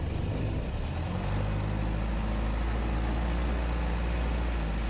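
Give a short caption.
Isuzu NPR 115 six-wheel truck's diesel engine working hard as the truck reverses through soft sandy soil without a low-range gear.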